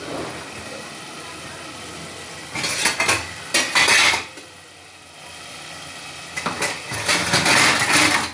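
A metal spoon clattering and scraping against metal cooking pots: a short burst of knocks about two and a half seconds in, then a longer, busier run of clatter from about seven seconds on.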